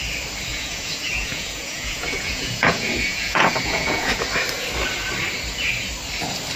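Two sharp plastic clicks, about two and a half seconds in and again a moment later, from sprayer nozzle parts being handled, over a faint steady background hiss.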